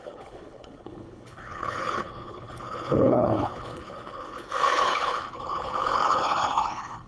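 Rough scraping, rasping noises in several bursts, the loudest about three seconds in, as plastic toy wolf and polar bear figures are made to fight.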